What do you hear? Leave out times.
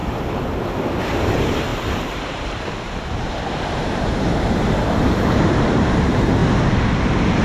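Ocean surf breaking and foamy water washing up the beach in the shallows.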